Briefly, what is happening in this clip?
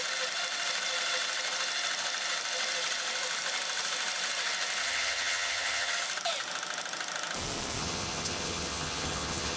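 Electric-motor band sawmill cutting through a fresh linden log: a steady high whine made of many tones.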